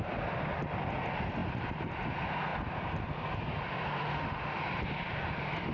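Boeing 777 airliner's jet engines on approach to land, a steady noise with a low rumble.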